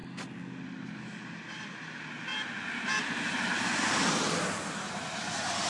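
A road vehicle driving past on a wet street: a steady engine hum, a few short horn toots about two to three seconds in, then tyre hiss swelling to its loudest about four seconds in as it goes by.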